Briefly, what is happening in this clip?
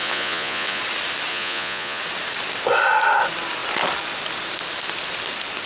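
Bacon strips sizzling on a wire cooling rack over a campfire: a steady high hiss with scattered small crackles and pops.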